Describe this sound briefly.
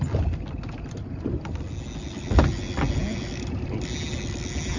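Boat's outboard motor running steadily, with a few sharp knocks.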